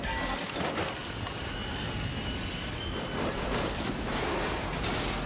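Freight train running with its steel wheels squealing on the rails in several high, steady tones over a loud rumble. About three and a half seconds in the squeal stops and gives way to a rough, noisy clatter as the tank cars derail.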